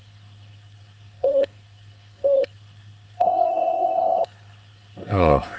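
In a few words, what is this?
interval timer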